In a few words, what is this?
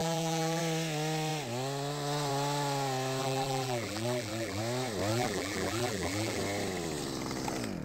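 chainsaw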